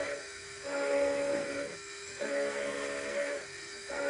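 Mini milling machine running, its end mill taking repeated light cuts along the side of a small cross head. A steady motor whine drops out and comes back about every one and a half to two seconds, alternating with a higher scraping hiss.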